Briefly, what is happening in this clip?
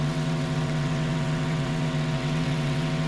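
Steady electrical mains hum, a low buzzing drone with a faint hiss over it, unchanging throughout.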